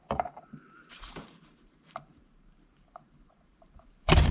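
Needle-nose pliers clicking and scraping against the plastic rope pulley of a Ski-Doo snowmobile recoil starter while pulling at the rope's wedge block, with a few light ticks, then a loud clatter near the end.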